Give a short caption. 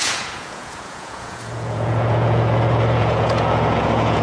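Air Venturi Avenger .25 caliber regulated PCP air rifle firing JSB Exact pellets.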